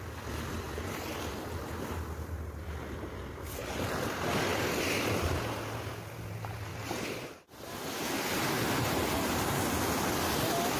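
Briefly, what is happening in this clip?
Sea waves washing in the shallows, with wind buffeting the microphone.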